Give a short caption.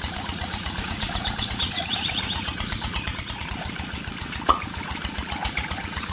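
Engine starting and running with a fast, even chugging.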